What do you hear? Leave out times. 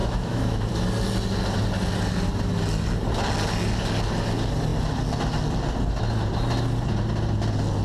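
Stock car engine running hard from inside the stripped-out cockpit, its pitch stepping up and down with throttle and gear changes.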